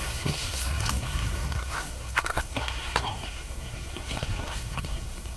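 Close-miked chewing of a ham, egg and cheese breakfast sandwich: soft wet mouth sounds with many small clicks and smacks, over a low steady hum.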